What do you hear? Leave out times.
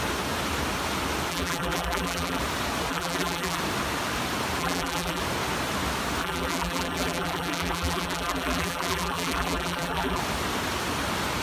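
Mountain stream rushing over rocks and small cascades: a steady, even rush of water with no breaks.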